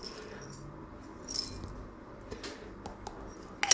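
Dried Szechuan peppercorns trickling from a small glass jar into a ceramic bowl, with scattered light ticks, and a sharper single click near the end.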